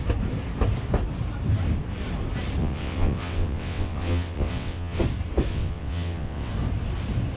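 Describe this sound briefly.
A passenger train running along the track, heard through an open coach window: a steady rumble with a repeating clatter of wheels over the rail joints.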